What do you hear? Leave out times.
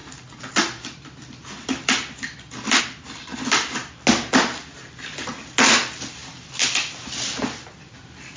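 Packing tape being picked at and torn off a large cardboard box, with cardboard scraping and rustling in irregular bursts.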